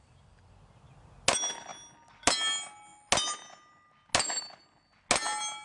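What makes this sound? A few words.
pistol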